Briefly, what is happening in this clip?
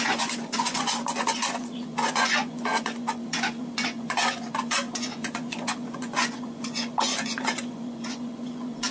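A metal ladle clinking and scraping against a metal wok as chicken pieces are stirred and turned in their juices, in irregular knocks over a steady low hum.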